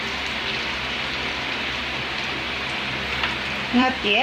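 Meat and eggplant sizzling steadily on the hot grill plate of an electric griller, with a few faint clicks of chopsticks turning the meat. A short voice sound breaks in near the end.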